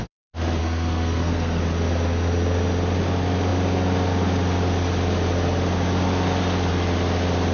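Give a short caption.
Light aircraft's piston engine and propeller running steadily, loud from inside the cabin as the plane moves along a dirt airstrip.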